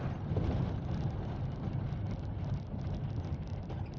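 Steady cabin noise of a moving minibus: engine and road noise with a rumble, heard from inside.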